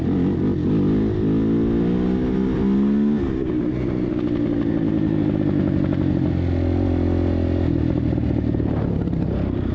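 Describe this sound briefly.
Kawasaki KFX400 quad's single-cylinder four-stroke engine running hard under the rider.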